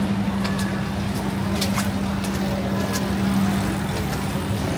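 Street ambience: a steady low hum with a noisy background and scattered light clicks and taps.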